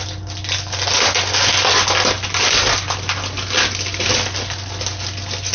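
Clear plastic wrapping on a pack of file folders crinkling and tearing as it is pulled open by hand, in irregular bursts, loudest about a second in.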